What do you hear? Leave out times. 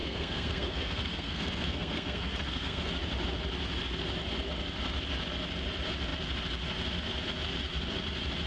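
Coffee bean washing machine running steadily while beans are fed through its drum: an even, loud motor drone with a constant hiss over it.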